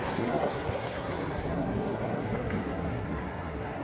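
Tram rolling along the rails, slowly getting quieter as it moves away.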